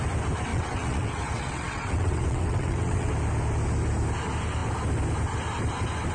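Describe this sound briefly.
A heavy engine idling steadily, a low even hum that does not change.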